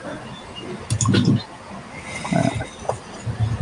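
A lull with a few faint clicks and brief soft vocal sounds, about a second in, halfway through and near the end.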